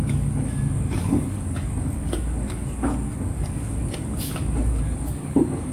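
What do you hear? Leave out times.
Someone chewing crunchy deep-fried pork knuckle skin, a scatter of short, irregular crackles. Under it runs a steady low rumble.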